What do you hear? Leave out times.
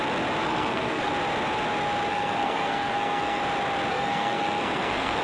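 Onboard recording of an RC model Tiger Moth biplane in flight: a loud, even rush of air and motor noise with a steady whine that drifts slightly in pitch.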